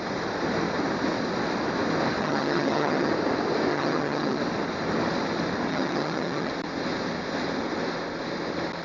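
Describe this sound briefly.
A motorboat underway on choppy river water. Wind buffets the microphone and water rushes and slaps against the hull, swelling and easing, over a faint steady hum from the Johnson 90 hp outboard.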